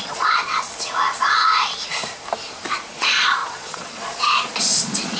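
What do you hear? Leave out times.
A child whispering in short breathy phrases, too soft to make out, with a few light knocks as plush toys and props are handled on a wooden floor.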